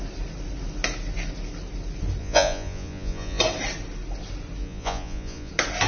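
A steel spoon clinking and scraping against a steel bowl and a pressure cooker pot while thick curry is scooped. There are about seven sharp clinks at uneven intervals, the loudest about two and a half seconds in.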